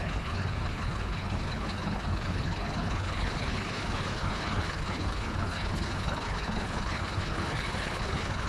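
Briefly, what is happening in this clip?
Road and traffic noise from a vehicle driving slowly through city streets.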